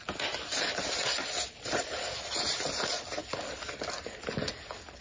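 Paper rustling and crinkling as the pages and tucked-in pieces of a handmade junk journal are handled, with a few sharp little clicks and taps scattered through.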